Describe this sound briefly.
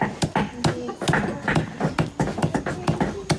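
Large knife chopping raw chicken on a wooden log chopping block, mincing it for momo filling.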